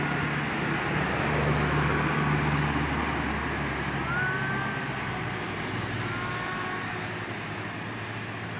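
Cat yowling during a standoff: several drawn-out, wavering yowls a few seconds apart. Under them runs the steady noise of road traffic, with a vehicle engine rumbling past in the first half.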